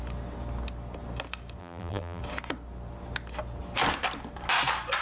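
Clear plastic blister pack of a Canon 40 black ink cartridge being worked open by hand. Small clicks and crinkles come first, then a few loud crackling rips about four seconds in as the seal is yanked.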